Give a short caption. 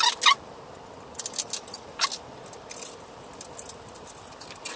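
Young chickens peeping in short, sharp calls, scattered irregularly and sometimes in quick pairs.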